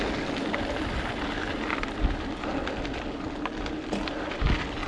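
Mountain bike rolling on a gravel road: steady tyre noise on the loose gravel, with scattered sharp ticks of stones and a few low bumps near the end.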